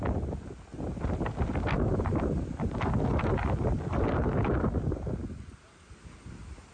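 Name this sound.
wind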